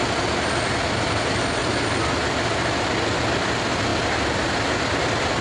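Steady outdoor urban background noise with a low rumble and no distinct events.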